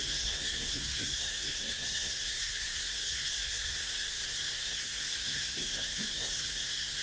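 Steady, high-pitched insect chorus droning without a break, with faint murmuring voices underneath.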